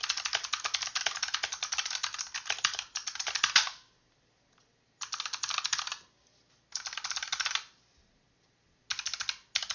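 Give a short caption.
Typing on a Razer Huntsman Mercury Edition keyboard with its clicky Razer Purple opto-mechanical switches.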